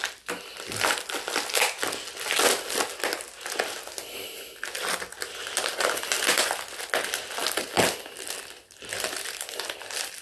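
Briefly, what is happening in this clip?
Plastic packaging crinkling and tearing in irregular crackles as it is cut and pulled open with a knife.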